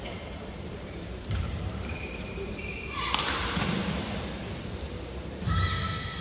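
Badminton rally on an indoor court: sharp racket strikes on the shuttlecock, heavy footfalls about one and a half seconds in and again near the end, and short high squeaks of shoes on the court floor.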